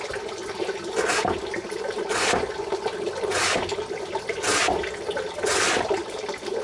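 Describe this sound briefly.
Water running steadily.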